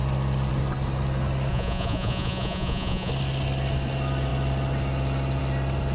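Fishing boat's engine running steadily as the boat cruises, with water rushing along the hull, loudest around the middle.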